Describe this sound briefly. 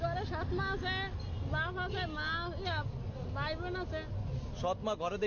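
A high-pitched voice speaking, over a steady low background rumble.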